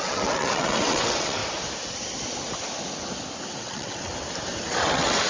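Ocean surf breaking on a sandy beach at the water's edge, foam hissing and washing up the sand. One wave swells and breaks about half a second in, and a louder wave crashes suddenly about four and a half seconds in.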